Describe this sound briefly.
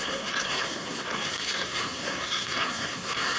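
Oxy-acetylene torch flame hissing on a leaf spring bushing's steel center pin, with irregular crackling as the rubber bushing inside heats and burns.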